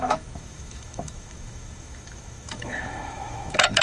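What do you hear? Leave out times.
Small clicks and taps of a frog lure and its hooks being worked out of a bass's mouth while the fish hangs from a metal lip gripper.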